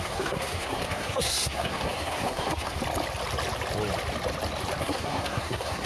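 Water gushing out of a hole in a muddy bank into a shallow channel, rushing and splashing steadily, with a short high hiss about a second in.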